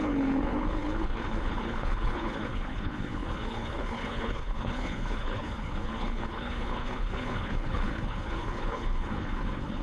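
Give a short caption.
Dirt bike engine running while ridden, its pitch climbing and dropping again and again as the throttle is worked.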